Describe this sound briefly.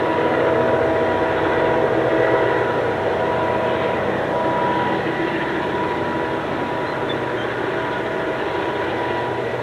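Diesel locomotives CLF2, 4908 and CLP9 hauling a loaded grain train, approaching with their engines running. A steady high whine sits over the rumble.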